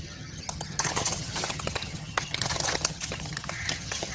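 Dry crackling and crunching: an irregular rapid run of short sharp clicks, densest in the middle.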